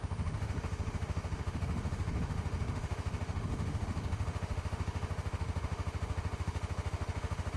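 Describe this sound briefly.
Wind rumbling on the camera microphone.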